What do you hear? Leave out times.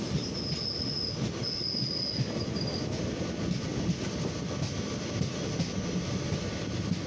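Passenger train coaches running along the track, heard from an open door: a steady rumble of wheels on rail.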